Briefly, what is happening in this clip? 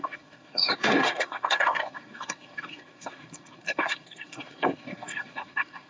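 Three small leashed dogs (a Yorkshire terrier, a maltipoo and a poodle) scuffling about on a concrete floor: scattered clicks and scrapes of claws and leash hardware.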